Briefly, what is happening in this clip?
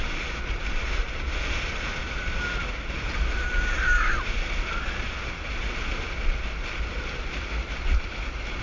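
Wind buffeting the microphone of a handlebar-mounted camera on a mountain bike ridden fast in a group, over the steady rush of tyres on a paved track.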